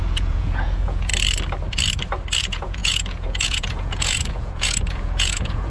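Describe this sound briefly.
Semi truck under way, a steady low engine and road rumble with scattered clicks and rattles.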